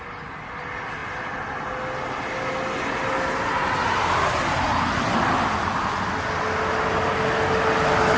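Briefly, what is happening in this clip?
Cars passing one after another on a highway, the tyre and engine noise swelling and fading with each pass.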